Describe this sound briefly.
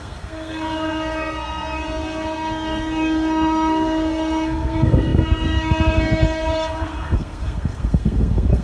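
Horn of an approaching Vande Bharat Express (Train 18) electric trainset: two long blasts.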